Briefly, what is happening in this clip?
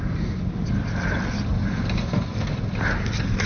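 A small engine running steadily with a low hum, with scattered light clicks from fishing tackle being handled.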